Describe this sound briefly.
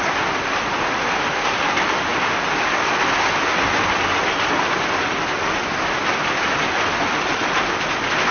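Steady rain falling on garden foliage.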